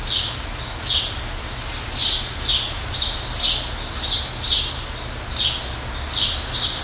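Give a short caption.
Small birds chirping.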